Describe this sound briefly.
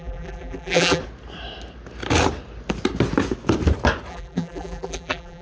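A cardboard shipping box being opened: its packing tape is slit and ripped off, and the cardboard flaps are pulled apart, in a series of short, sharp rips and rustles.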